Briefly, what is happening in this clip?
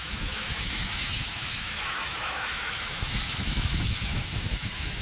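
Compressed-air blow gun hissing steadily as it blows chips off a freshly machined 6061 aluminium flange.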